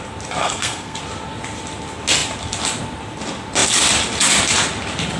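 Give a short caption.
Clear plastic bag rustling and crinkling as it is opened and a laptop is drawn out of it, in short irregular bursts.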